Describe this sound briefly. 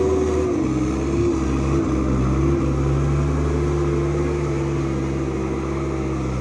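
Merlo telehandler's diesel engine working under load as it drives up a silage clamp, with a whine that wavers in pitch over the engine note.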